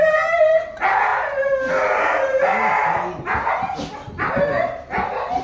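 A goat bleating loudly over and over, about six long calls in a row with hardly a break between them.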